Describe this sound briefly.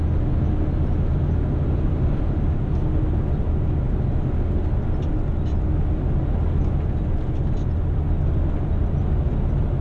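Truck's diesel engine and road noise while driving along, a steady low drone that holds even throughout.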